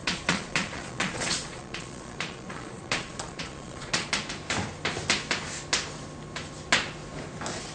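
Chalk writing on a blackboard: a quick, irregular run of short taps and scrapes as letters are written, over a faint steady low hum.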